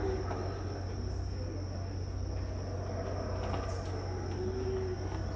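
Black howler monkeys roaring in the distance, the low roar swelling again in the second half. Under it runs a steady high-pitched insect drone.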